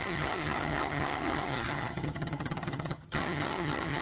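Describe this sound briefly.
Epica stick blender running in soap oils, mixing in the oatmeal and clay that sit at the bottom, its motor whine wavering up and down as it works.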